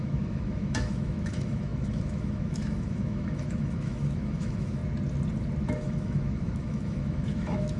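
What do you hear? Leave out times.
Rotini in a cream sauce simmering in a skillet while being stirred with a plastic pasta server, with a few light clicks of the server against the pan, over a steady low hum.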